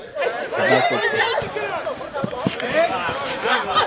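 Several people's voices overlapping, talking and calling out at once: excited chatter with no single clear speaker.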